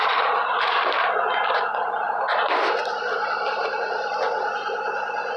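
Handling noise and rustling from a phone being moved around under a truck, with one sharp click about two and a half seconds in, then a faint steady hiss.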